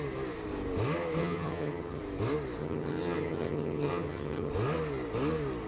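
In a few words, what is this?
snowmobile engine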